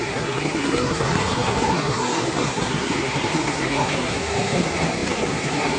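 Steady outdoor background noise with no distinct event, at a moderate level, with a few faint held tones in it.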